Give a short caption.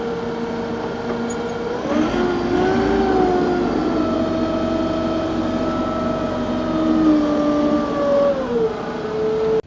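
Tractor engine running steadily.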